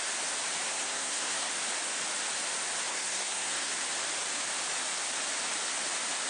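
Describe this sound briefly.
Steady, loud rush of water pouring down a dam's concrete spillway.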